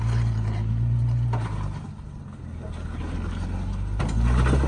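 Willys jeep engine pulling under load as it crawls up a rock ledge, easing off about two seconds in and revving up again near the end.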